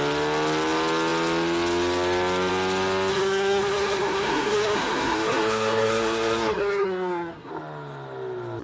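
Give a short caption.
Ford Focus RS engine with a catless straight-through valvetronic exhaust, pulling under load.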